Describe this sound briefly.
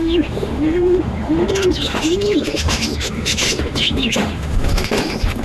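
Domestic pigeons cooing.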